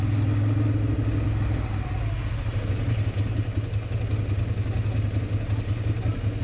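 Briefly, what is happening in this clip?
Ducati Monster's V-twin engine running as the bike rolls to a stop.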